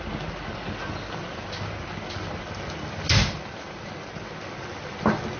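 Kitchen clunks: a single sharp knock about three seconds in and a lighter one near the end, typical of a steel spatula or pan being knocked. Under them is a faint steady hiss from the pan of bubbling kootu.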